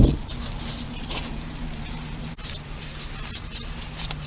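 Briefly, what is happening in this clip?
Paper sheets being laid and handled over worm-bin bedding.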